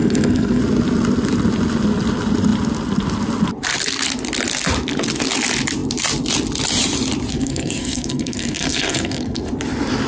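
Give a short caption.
Food packaging being handled.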